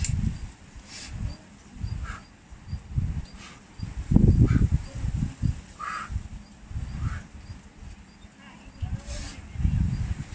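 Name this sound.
wind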